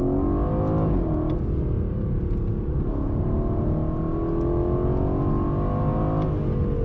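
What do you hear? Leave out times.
The 2020 Aston Martin Vantage's AMG-derived 4.0-litre twin-turbo V8 is heard from inside the cabin under full throttle. Its note climbs in pitch and drops suddenly at each of several quick upshifts of the ZF 8-speed automatic.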